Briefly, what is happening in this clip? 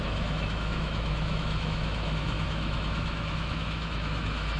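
John Deere 8870 4WD tractor's six-cylinder diesel engine running at a steady speed as the tractor drives.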